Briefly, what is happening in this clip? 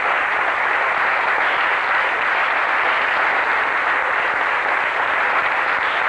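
Audience applauding steadily: a sustained round of clapping at the close of a performance.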